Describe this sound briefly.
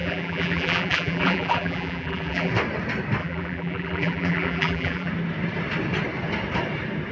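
Freight train wagons rolling past close by, their steel wheels clattering over the rail joints in a steady stream of clicks over a continuous rumble.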